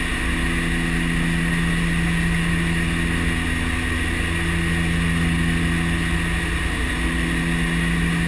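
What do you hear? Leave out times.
Twin Otter's two PT6A turboprop engines and propellers running steadily in cruise-descent, heard inside the cockpit.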